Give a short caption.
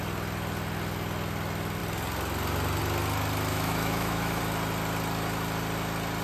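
Cub Cadet LT1045 lawn tractor engine being started: two sharp clicks, a brief crank.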